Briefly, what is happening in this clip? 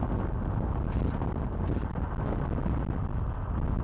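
Wind buffeting the microphone and road noise of a moving car, a steady low rush.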